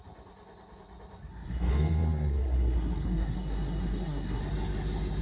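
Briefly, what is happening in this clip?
Two short high beeps.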